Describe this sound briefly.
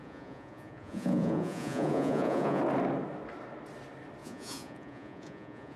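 A large sheet-metal storage box being moved by hand.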